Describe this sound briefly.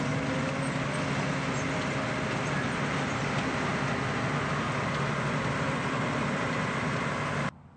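Case IH tractor pulling an AVR Spirit 9200 onion harvester at work.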